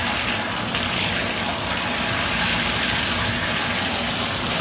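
Water running steadily from a bathtub spout into the tub, a baby's hand held in the stream.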